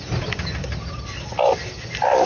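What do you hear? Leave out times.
Brahma chickens clucking in short, sharp calls scattered through, with a couple of brief low murmurs.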